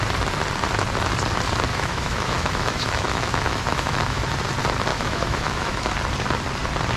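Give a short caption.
Steady rain falling on an umbrella held overhead.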